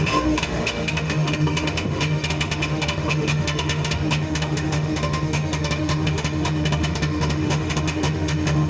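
Trabant 601 S's two-cylinder two-stroke engine idling just after a cold start, heard at the tailpipe, running with a rapid, uneven crackle over a steady low tone.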